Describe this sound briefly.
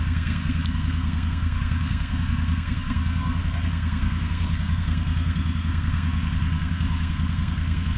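ATV engine idling steadily, with no revving.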